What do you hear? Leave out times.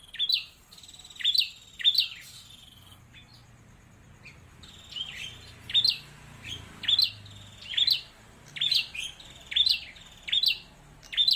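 Caged prenjak klawu singing.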